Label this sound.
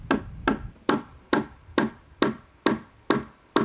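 hammering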